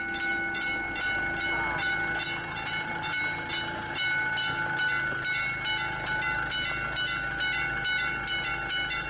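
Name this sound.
level crossing bell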